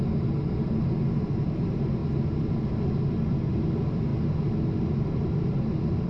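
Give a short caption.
Steady engine and airflow rumble of a Boeing 777-300 on approach, heard inside the cabin beside the wing engine: a low, even roar with a few faint steady tones above it.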